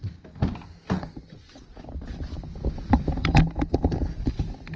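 Scattered footsteps, clicks and knocks of a person climbing into a car, with handheld camera handling noise.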